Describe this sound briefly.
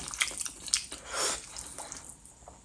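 Close-miked eating of instant noodles.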